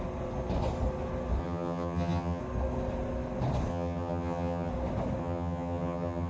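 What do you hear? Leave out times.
Echizen Railway electric railcar running at steady speed, heard from inside the car. A low rumble and a steady motor whine made of several held tones sit under irregular knocks as the wheels pass over rail joints.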